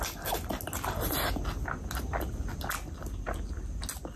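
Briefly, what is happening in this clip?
Close-miked chewing of a mouthful of rice and curry eaten by hand: irregular wet smacks, squelches and mouth clicks.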